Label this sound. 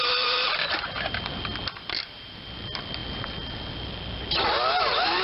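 power drill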